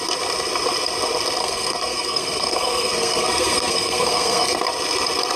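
Dragflow submersible agitator dredge pump running, heard underwater: a steady mechanical hum with a few held tones, broken by frequent sharp clicks and ticks.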